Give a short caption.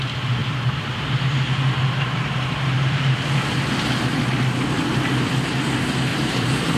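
CLAAS Xerion 5000 Trac tractor's diesel engine running steadily under load while pulling a Horsch Joker 12RT disc harrow through stubble, with a continuous rattling clatter from the harrow's discs and roller working the soil.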